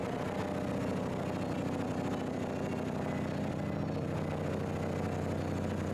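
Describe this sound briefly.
Scania truck engine idling steadily, a deep even hum, heard close to the exhaust pipes.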